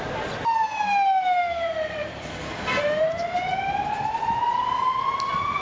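Emergency vehicle siren wailing. It starts about half a second in, falls slowly in pitch, breaks off briefly, then rises slowly again.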